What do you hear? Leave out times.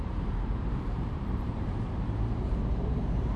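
City street traffic: a steady low rumble of cars going by.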